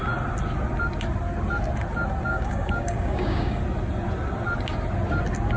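Nokia E71 keypad tones: about ten short beeps at one pitch, irregularly spaced, one for each press of the navigation key while scrolling through the phone's menus. Faint key clicks sit over a low steady rumble.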